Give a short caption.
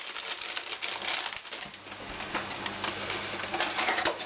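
Plastic packet of dried pasta being handled and shaken: the plastic crinkles continuously and the hard pasta rattles inside with many small clicks.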